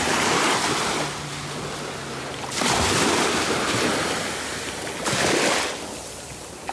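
Small sea waves breaking and washing up onto a sandy beach, with two louder surges of surf about three and five and a half seconds in.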